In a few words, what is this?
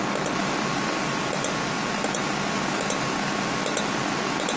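computer mouse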